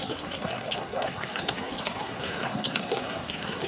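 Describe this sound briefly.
Steady rain: a dense patter of raindrops, with a soft low hum that swells and fades a few times underneath.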